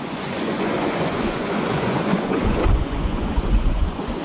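Sea waves washing against rocks, with wind buffeting the microphone; the gusts hit hardest from a little past halfway until near the end.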